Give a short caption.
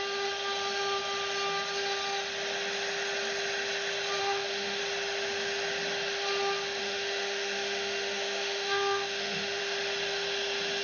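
CNC router spindle carving a relief pattern into a wooden board: a steady, high whine from the spindle over the noise of the bit cutting through the wood.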